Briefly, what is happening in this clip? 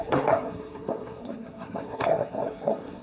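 OBH Nordica drip coffee maker brewing.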